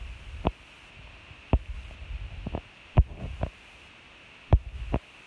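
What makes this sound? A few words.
knocking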